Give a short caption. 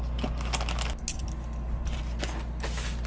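Scattered light clicks, taps and rustles of a small cardboard box being opened and a circuit board in a crinkly anti-static bag being taken out, over a steady low hum.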